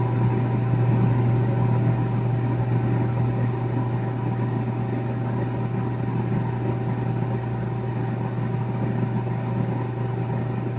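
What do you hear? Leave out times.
Steady low hum with a few fainter steady tones above it, unchanging throughout.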